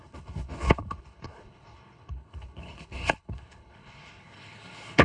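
Chef's knife slicing through a raw peeled potato and knocking on a wooden cutting board: a few sharp knocks a second or two apart, with softer cutting clicks between.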